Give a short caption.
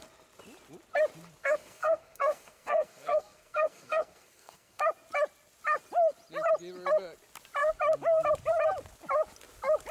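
Beagles baying on a rabbit's trail.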